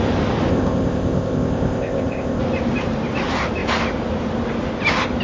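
Alpine ibex digging in snow for food: a few short crunching scrapes of snow over a steady low hum, with faint short high chirps in the background.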